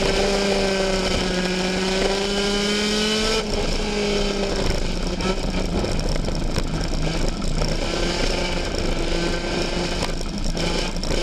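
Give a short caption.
Race car engine heard from inside the cockpit, running steadily with its pitch creeping up.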